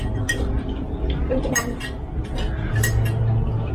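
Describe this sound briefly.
Cutlery clinking against dishes at a meal.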